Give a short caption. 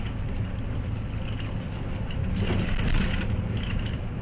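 Cabin sound of a Hyundai New Super Aerocity city bus on the move: steady engine and road noise. Louder bursts of rattling come through several times.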